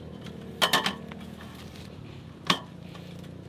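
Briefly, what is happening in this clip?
Folding camping table being set up.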